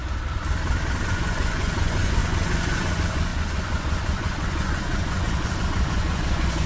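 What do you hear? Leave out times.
An approaching train hauled by a diesel locomotive, heard at a distance as a low engine rumble that grows steadily louder.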